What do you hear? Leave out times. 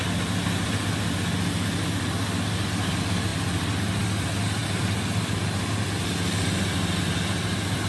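Gatra rice combine harvester running steadily while it harvests a rice paddy, a constant deep engine drone with an even noisy wash above it.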